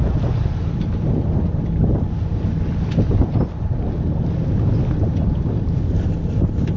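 Steady wind buffeting on the microphone over the rush of water along the hull of a small sailboat under way.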